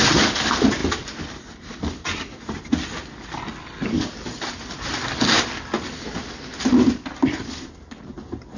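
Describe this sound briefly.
A bulldog shoving and biting at a cardboard box on the floor: irregular scrapes, crunches and bumps of cardboard.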